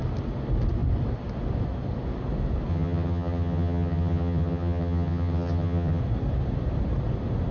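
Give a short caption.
Steady road noise inside a moving car's cabin at cruising speed: a low rumble of tyres and engine.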